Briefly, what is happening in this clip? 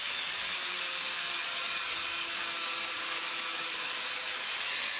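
Angle grinder with a thin cut-off disc cutting the corner off a 3 mm mild steel sheet: a steady high whine over a harsh grinding hiss.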